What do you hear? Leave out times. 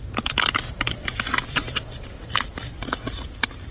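Someone eating a camp meal with a spoon.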